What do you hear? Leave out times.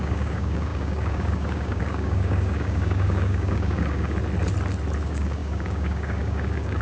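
Spicy pork rib sauce boiling hard in a frying pan on high heat, a dense crackle of bursting bubbles over a steady low hum.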